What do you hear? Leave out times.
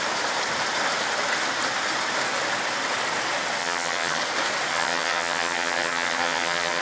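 Heavy rain mixed with hail falling steadily, an even dense hiss that holds at the same level throughout.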